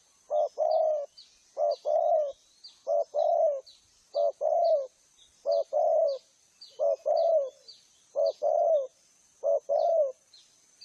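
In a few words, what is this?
dove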